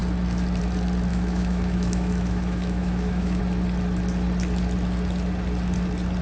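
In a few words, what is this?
hum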